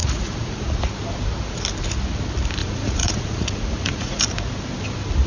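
Tortoise biting and tearing a lettuce leaf: faint, crisp snipping crunches at irregular intervals, the loudest about three seconds in.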